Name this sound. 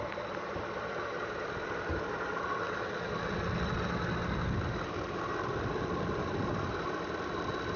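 truck engine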